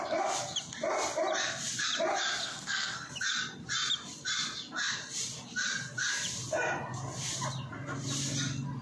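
A quick run of short animal calls, about three a second, breaking off about two-thirds of the way through and resuming briefly near the end, over a low steady hum.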